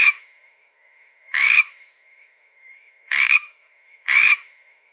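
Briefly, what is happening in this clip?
A buffalo gives two long, low calls.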